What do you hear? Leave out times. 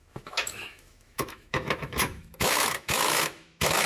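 Air impact wrench hammering 13 mm bolts tight in repeated short bursts, with brief pauses between bolts.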